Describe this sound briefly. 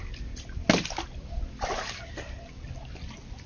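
River water sloshing and splashing around a person wading chest-deep.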